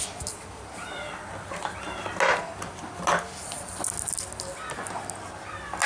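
Scattered light metallic clicks and knocks as a sewing machine's steel slide plate and needle plate are pushed loose and lifted off by hand. A faint high call sounds in the background about a second in.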